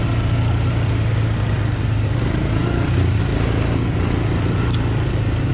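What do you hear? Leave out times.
Honda Recon 250 ATV's air-cooled single-cylinder four-stroke engine running steadily under way, heard close up from the quad itself.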